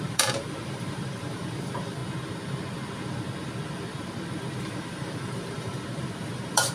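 Steady low kitchen rumble, with two sharp clinks of a metal spatula against the wok, one about half a second in and one near the end.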